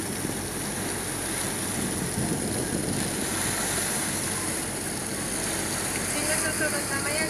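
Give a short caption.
A ferry's engine running steadily underway, a low, even drone mixed with the rush of water along the hull and wind buffeting the microphone.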